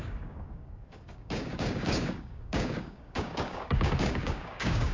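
Irregular gunfire: a string of single shots and short rapid bursts, one after another.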